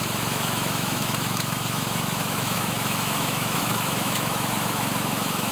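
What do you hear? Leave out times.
Ride-on miniature passenger train running along its track.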